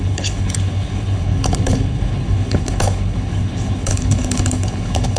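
Computer keyboard keys clicking in short irregular bursts as a web address is typed, faint over a steady low hum.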